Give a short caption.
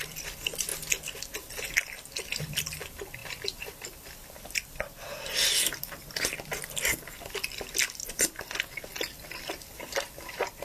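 Close-miked wet chewing and mouth sounds of eating saucy hot-pot food, a steady run of small smacking clicks.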